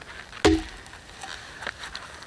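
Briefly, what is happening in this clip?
Hatchet chopping and splitting a round of resin-rich pine fatwood on a wooden board: about eight heavy, spaced blows.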